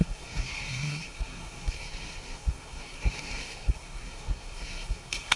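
Clothing fabric rubbing and brushing against a body-worn camera, with irregular low bumps from handling and a sharp click about five seconds in.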